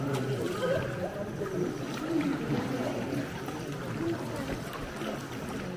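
People talking among a group of inflatable sea canoes, over the soft splash of paddles dipping into calm water.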